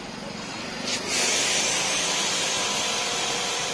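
Aimex D2100 high-pressure washer: about a second in, the jet comes on and water sprays against a van's rear with a steady hiss, while the washer's pump motor hums underneath.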